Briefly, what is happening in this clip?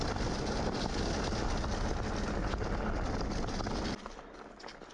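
Mountain bike riding down a rough trail: a steady rush of wind on the microphone with tyre rumble and a few sharp knocks from the bike over the ground.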